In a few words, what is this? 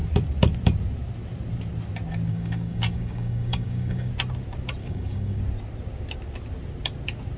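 hand tool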